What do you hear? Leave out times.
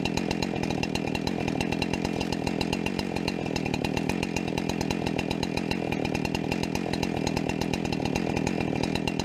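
Chainsaw idling steadily.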